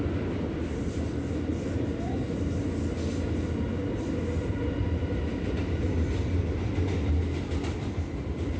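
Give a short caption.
New York City L train subway car running at speed, heard from inside the car: a steady rumble of wheels on the rails.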